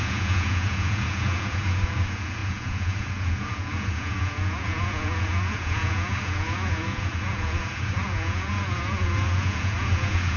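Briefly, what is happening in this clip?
Off-road dirt bike engine running hard at speed on a straight, its pitch wavering slightly as the throttle and terrain change, mixed with the rush of wind over the onboard camera.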